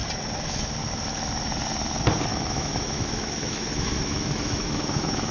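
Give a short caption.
A steady engine drone whose pitch drifts slowly, with a few sharp bangs of distant aerial fireworks.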